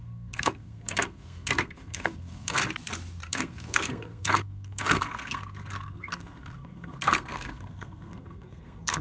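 Hard plastic treat-dispensing dog toys clattering and knocking as a small dog noses and paws a treat ball around its plastic dish: irregular sharp clicks, sometimes several a second.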